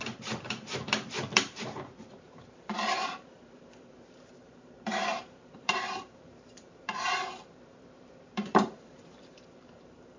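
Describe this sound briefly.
An onion is pushed back and forth across a plastic mandoline slicer's blade: a few single strokes.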